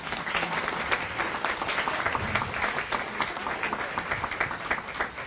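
Audience and panel applauding, many hands clapping steadily and tapering off slightly near the end.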